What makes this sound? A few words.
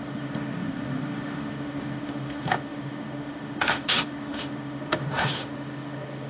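baking tray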